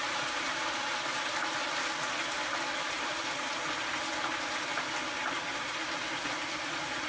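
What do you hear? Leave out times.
Food sizzling steadily in a frying pan on a stove.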